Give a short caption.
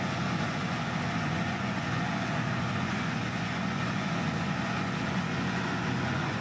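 Sonalika DI-50 RX tractor's diesel engine running steadily at an even speed, heard from the driver's seat.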